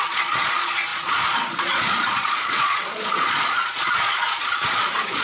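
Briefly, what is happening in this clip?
Crisp fried banana chips tossed by hand in a stainless steel bowl: a continuous dry rattling and clattering of chips against each other and the metal.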